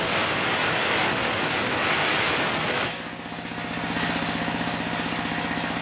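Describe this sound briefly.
Large engine-driven circular saw bench ripping coconut-palm (glugu) planks: several long stretches of loud cutting noise, broken by short spells where the blade runs free and the engine's steady hum comes through.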